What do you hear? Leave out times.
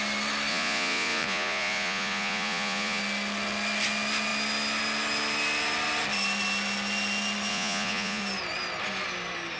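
Porsche 911 GT3 R race car's flat-six engine heard onboard at full throttle.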